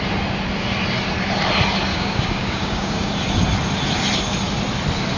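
Dassault Falcon 50EX business jet on landing approach, its three turbofan engines giving a steady engine noise.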